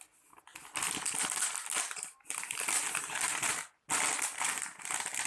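Plastic snack packets, a popcorn bag and a chips packet, crinkling as they are picked up and shuffled by hand, in three stretches with short breaks between.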